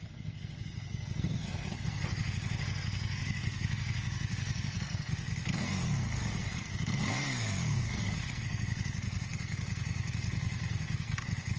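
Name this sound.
motorcycle engine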